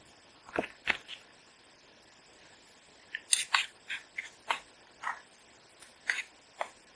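A metal spoon scraping and clinking against the inside of a metal camping pot as thick rice and sauce are stirred, about two strokes a second from about halfway through, after a couple of sharp knocks about half a second in.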